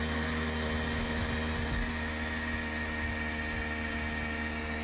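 Babetta 210 moped's single-cylinder two-stroke engine running steadily while being ridden, then cut off abruptly near the end.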